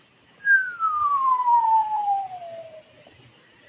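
A single whistle, one pure tone gliding smoothly down in pitch over about two and a half seconds and fading at the bottom.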